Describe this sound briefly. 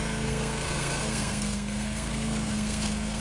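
Scag Giant-Vac truck loader running, its engine and impeller fan drawing leaves and grass clippings up the intake hose with a rushing, crackling rattle of debris. The engine pitch dips briefly several times as the hose takes in clumps of the pile.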